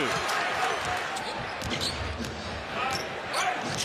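Game sound from an NBA arena floor: a steady crowd murmur with short, high squeaks of sneakers on the hardwood court.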